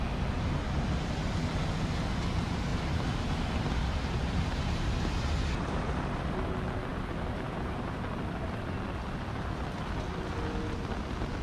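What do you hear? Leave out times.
Steady rain hissing.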